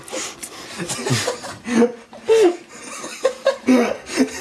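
Young men laughing in short broken bursts, with breathing, while starting to eat pizza quickly.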